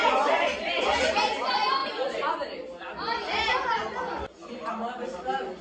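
Several boys talking over one another in a classroom, a chatter of young voices answering at once.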